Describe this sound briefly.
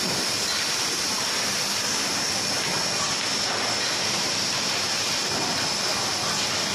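Steady running noise of a cardboard-box covering production line: an even hiss with a high, steady whine, broken by a few sharp taps.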